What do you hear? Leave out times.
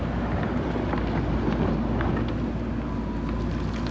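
JCB 3DX backhoe loader's diesel engine running steadily under hydraulic load while its backhoe bucket scoops gravel and soil and dumps it into a tipper truck bed.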